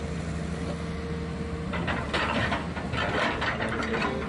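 Excavator's diesel engine running steadily, with a burst of cracking and clattering from about two seconds in, loudest a little past three seconds.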